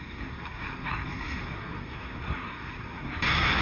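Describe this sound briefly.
Wind on the microphone and water rushing past a boat under way.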